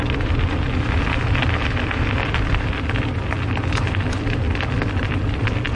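Wind buffeting the microphone over the crackle of a Surly Ogre touring bike's tyres rolling across a coarse, gritty sealed surface.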